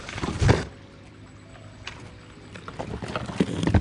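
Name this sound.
water splashing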